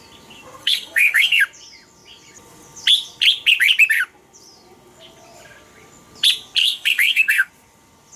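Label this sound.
bulbul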